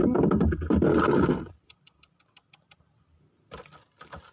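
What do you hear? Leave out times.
Scraping, rustling and knocking from a fishing handline being hauled in by hand over a small wooden boat.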